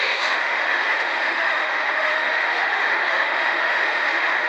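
Many voices shouting slogans at once in a legislative chamber, merging into a steady, loud crowd noise.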